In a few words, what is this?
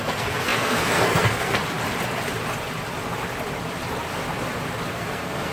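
ambient noise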